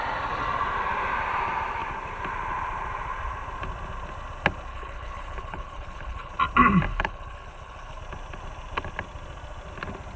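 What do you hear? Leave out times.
Motorcycle riding at road speed, its engine running under heavy wind rush on the microphone.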